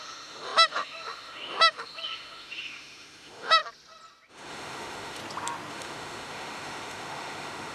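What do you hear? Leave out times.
Geese honking.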